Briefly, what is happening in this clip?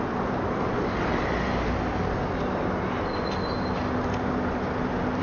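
Street traffic: car engines and tyres passing over a steady low hum.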